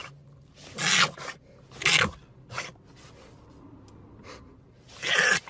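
A French bulldog puppy blowing several short, breathy puffs of air through its nose and mouth, four in all, spaced unevenly.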